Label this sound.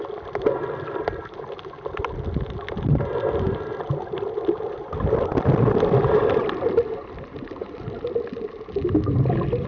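underwater water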